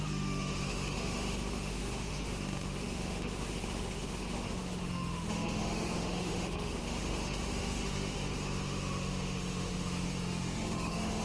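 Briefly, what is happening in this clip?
Biland SA250 four-stroke kart engine at racing speed, heard onboard: the revs climb along the straights and fall away under braking into the corners.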